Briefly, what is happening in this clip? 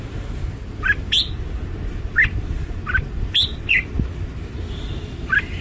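Red-whiskered bulbul singing short, sharp chirped notes that sweep quickly in pitch.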